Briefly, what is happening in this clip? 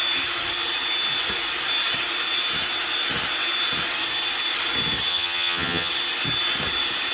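Sunbeam electric hand mixer running at a steady speed with a constant motor whine, its beaters churning eggs and sugar in a glass bowl.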